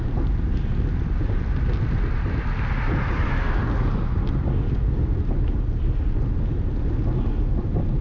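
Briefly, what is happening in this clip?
Wind buffeting the microphone of a camera on a moving bicycle: a steady, loud low rumble.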